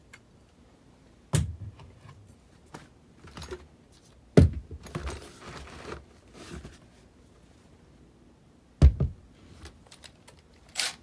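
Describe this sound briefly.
Cordless drill/driver running in several short bursts.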